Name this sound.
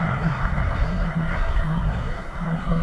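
variometer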